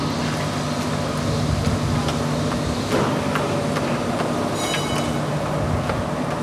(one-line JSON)
{"title": "Lisbon, Rua do Salvador - in front of cafe do electrico", "date": "2013-09-26 15:58:00", "description": "coming from a back street near cafe do electrico. dog barking, pet birds on balconies, old trams passing by. owner of the cafe, standing in front door talking to somebody inside of the place.", "latitude": "38.71", "longitude": "-9.13", "altitude": "60", "timezone": "Europe/Lisbon"}